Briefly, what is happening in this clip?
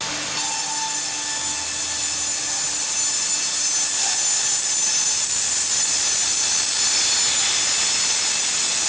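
Tandem log bandsaw cutting through a log as the hydraulic carriage feeds it, a loud steady sawing noise with a high whine.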